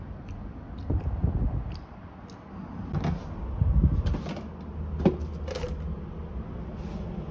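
A refrigerator being opened and food taken off its shelves: a series of knocks, thumps and sharp clicks from the door, shelves and containers being handled.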